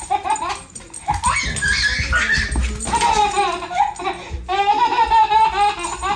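A baby laughing and squealing while a dog vocalizes in play, in several drawn-out cries with a fast wavering pitch.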